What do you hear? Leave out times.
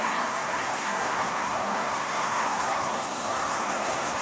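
An insect stridulating in rapid, high-pitched pulses over a steady background hiss.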